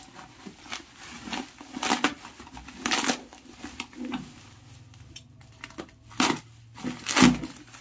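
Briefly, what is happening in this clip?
Plastic bubble wrap being cut open, pulled off and crumpled by hand: irregular crinkling with sharp crackles and rips.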